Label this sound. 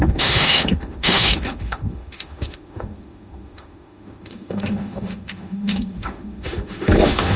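ratchet wrench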